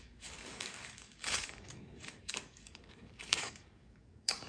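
Small plastic bags of diamond painting drills being handled, rustling and crinkling in several short bursts.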